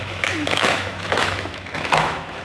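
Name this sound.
plastic packaging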